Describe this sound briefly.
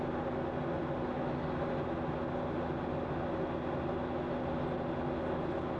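Steady cabin noise of a Boeing 737-800 in flight: a constant rush of engine and airflow noise from its CFM56 turbofans, with a steady low hum.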